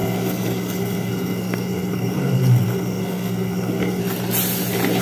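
Water boiling in a stainless steel pot of mussels over a steady low hum, with a few small wet squishes and clicks as cooked mussel shells are pried open by hand.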